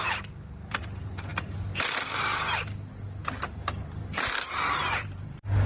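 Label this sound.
impact wrench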